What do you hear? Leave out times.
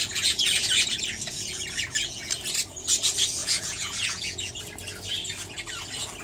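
A flock of budgerigars chattering and warbling in an aviary, a busy run of overlapping chirps and squawks.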